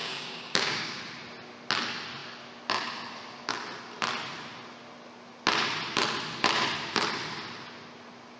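A basketball bouncing on a hardwood gym floor, each hit ringing out in the gym's echo. The loudest hit comes just after the start as the shot comes down, followed by five bounces over about four seconds, then after a pause four quick dribbles at about two a second.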